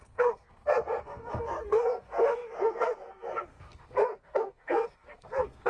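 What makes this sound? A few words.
dog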